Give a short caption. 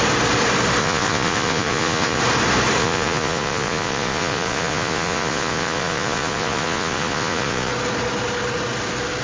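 Recycled-plastic lumber extruder line running: a steady machine drone with a constant mid-pitched whine.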